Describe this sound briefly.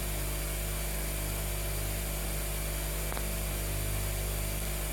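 Steady electrical mains hum with a faint buzz and hiss on an audio feed carrying no program. The low hum steps louder and softer several times, and there are a few faint clicks.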